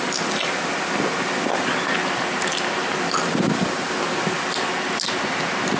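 A person chewing fried chicken lollipop with mouth open to the microphone: faint chewing with scattered short wet clicks, the loudest about five seconds in.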